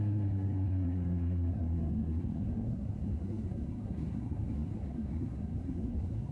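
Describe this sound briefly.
Car engine and road noise heard from inside the cabin while driving along a town street.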